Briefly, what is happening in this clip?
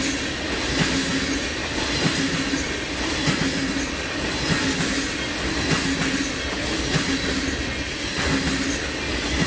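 A Norfolk Southern freight train's cars rolling steadily past, wheels clacking over the rails again and again, with a steady tone running under the rumble.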